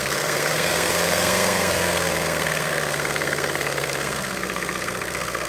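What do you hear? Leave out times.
Miniature two-cylinder model steam engine running under steam.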